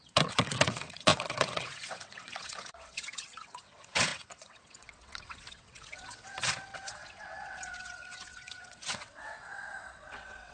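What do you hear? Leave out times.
Water splashing and sloshing as hands rinse shrimp and vegetables in tubs, with scattered sharp splashes and knocks.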